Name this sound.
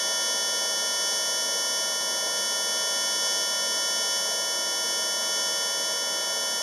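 TIG welding arc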